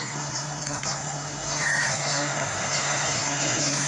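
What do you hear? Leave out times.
Crows cawing now and then over open-air ambience.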